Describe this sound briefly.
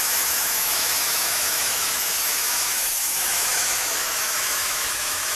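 Compressed-air spray gun spraying adhesive.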